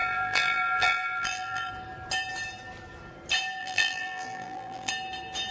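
Metal temple bell rung again and again: about nine strikes at uneven intervals, each ringing on into the next.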